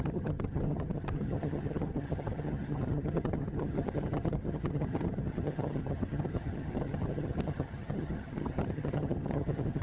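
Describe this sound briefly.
Loud, uneven rumbling of wind buffeting the microphone, with no tones or voices in it.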